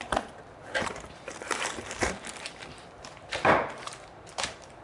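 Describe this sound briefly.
A cardboard box being opened and unpacked: flaps and packing knocking and rustling, with plastic accessory bags crinkling.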